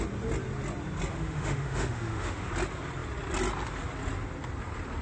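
Large off-road truck engine running low and steady. Over it come sharp knocks, about two to three a second.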